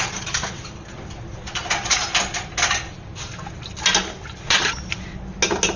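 A spoon stirring goat's head pieces, onions, tomatoes and water in a pressure cooker, scraping and clinking against the pot in a few separate strokes.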